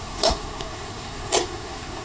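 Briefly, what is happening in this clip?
Mixed slime.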